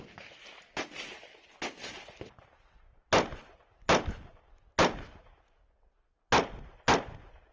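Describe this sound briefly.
Seven rapid shots from an AR-style semi-automatic carbine, each with a short echo.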